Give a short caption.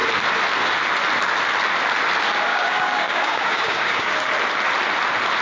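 Audience applauding steadily.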